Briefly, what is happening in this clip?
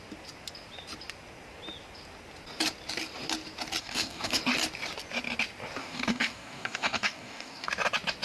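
Small knife scraping and cutting a green bamboo tube.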